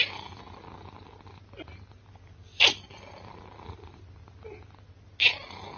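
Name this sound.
cat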